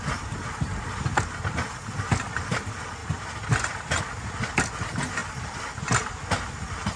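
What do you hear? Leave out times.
Rail bike's wheels rolling along the rails: a steady rumble and rattle with many irregular clicks and knocks.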